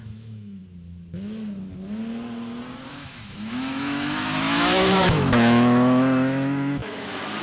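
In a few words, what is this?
rally car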